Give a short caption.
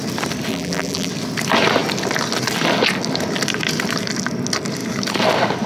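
Hands squeezing and kneading a thick paste of white dirt and water in a metal basin, with irregular wet clicks and crackles as the paste is pressed and pulled apart.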